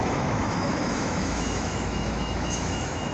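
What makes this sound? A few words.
road traffic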